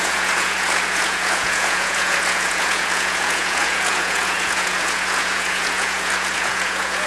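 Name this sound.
audience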